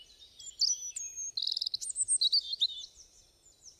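Birds chirping and whistling: many quick high-pitched calls and a rapid trill, fading out near the end.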